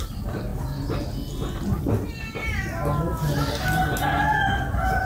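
Soft clicks and mouth sounds of eating rice by hand from a steel bowl. From about halfway, a background animal call takes over and is the loudest sound: several drawn-out pitched notes that glide up and down.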